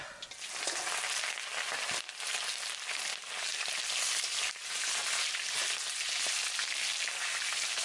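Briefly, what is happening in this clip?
Pork frying in hot oil in a wok over a wood fire.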